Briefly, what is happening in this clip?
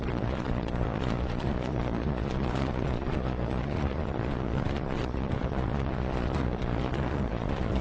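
Loud, steady wind buffeting the microphone, over the running noise of a moving train.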